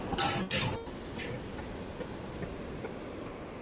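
Two short clicks in the first second, the second trailing off briefly, then near silence with faint background hiss.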